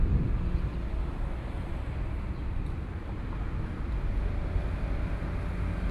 苓雅區福南里, Kaohsiung City - in front of the temple
In the square in front of the temple, Traffic Sound